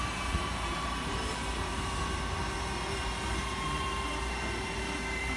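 Wide-body jet airliner's turbines running on the ground: a loud steady rushing hiss over a low rumble, with a thin turbine whine whose pitch sinks slowly.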